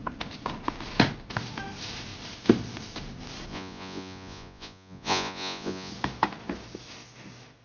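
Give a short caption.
Plastic clicks and taps as a toy car is handled and set on a plastic launcher ramp.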